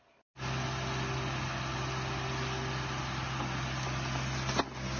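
An engine running steadily at constant speed, starting abruptly about half a second in, with a single sharp knock about four and a half seconds in.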